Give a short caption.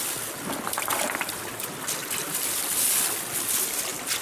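Water sloshing and splashing in a run of short irregular splashes, with a steady trickle underneath.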